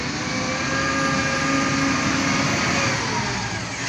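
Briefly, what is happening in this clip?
Diesel engine of an XCMG wheel loader working a sand pile, its engine note rising and falling again and again as it drives and lifts its bucket.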